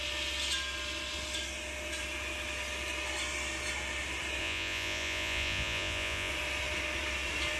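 Tree-trimming machine with a long boom saw running: a steady mechanical drone with a high, hissing whine that holds without a break.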